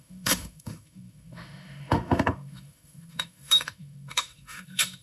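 Metal clinks and knocks of a bearing puller being worked to pull the front ball bearing out of a small nitro engine's crankcase. A loud knock comes a little over one and a half seconds in, then a run of short, ringing metal clinks.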